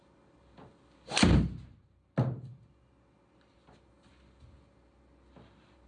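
A golf driver striking a ball off a mat into an indoor simulator screen, giving a loud thud about a second in. A second, sharper knock follows about a second later.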